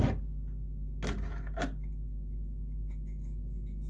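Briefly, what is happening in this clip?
Cuckoo clock weights being lowered into a plastic tub of water for an electrolysis bath: a few short splashes and drips.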